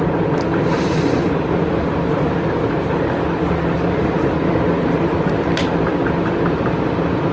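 Steady low hum and rumble of a running machine, with a single sharp click about five and a half seconds in.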